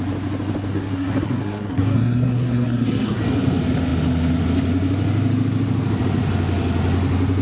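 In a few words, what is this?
buggy engine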